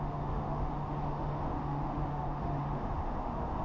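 Steady wind rush and road noise of a 2016 Honda Gold Wing touring motorcycle cruising at highway speed, heard through wind on the microphone, with the low, even hum of its flat-six engine underneath.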